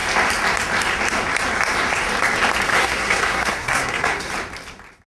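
Audience applauding, a dense patter of many hands clapping that fades away about four seconds in and then cuts off abruptly.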